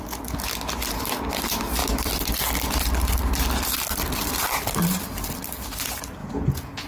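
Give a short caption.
Foil wrapper of a Pokémon card booster pack being torn open and crinkled as the cards are pulled out: a run of sharp crackles and rustles.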